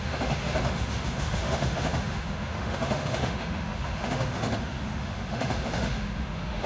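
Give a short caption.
A container freight train hauled by a VL80S electric locomotive passes close by: a steady heavy rumble, with the repeated clickety-clack of wagon wheels going over the rail joints.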